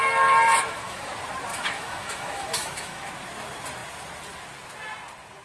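Busy street-market background noise, with a short steady horn-like tone lasting about a second near the start and a few scattered clicks. The sound fades out near the end.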